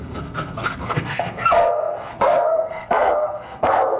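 Beagle barking over and over, each bark starting sharp and high and dropping in pitch, about one every 0.7 seconds from about one and a half seconds in. Before that there is quieter scattered clicking and shuffling.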